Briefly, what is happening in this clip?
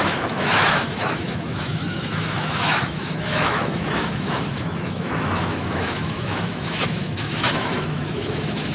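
Bare hands scooping up dry fine gravel and dust, crumbling it and letting it trickle and pour back onto the pile.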